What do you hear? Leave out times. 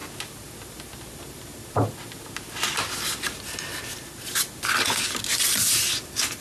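Paper and chipboard being handled and pressed into place on a work table.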